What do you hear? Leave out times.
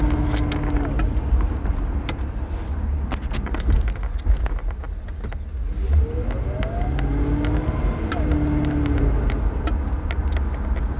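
Car engine and road rumble heard from inside the cabin as the car pulls away and accelerates.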